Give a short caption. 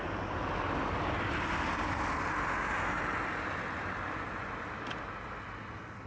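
A passing vehicle.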